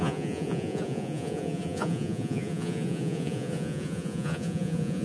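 Dump truck's diesel engine running steadily, with a few faint knocks over it.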